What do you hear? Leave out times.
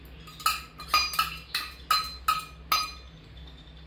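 Metal spoon clinking against a metal cooking pot: a quick run of sharp ringing taps.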